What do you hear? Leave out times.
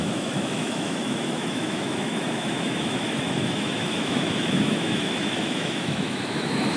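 Surf breaking on a sandy beach.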